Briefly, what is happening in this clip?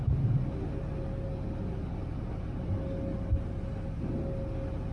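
Steady rumble of a harbour ferry under way, with its engines running and its wake churning. A few short, low thumps come at uneven intervals through it.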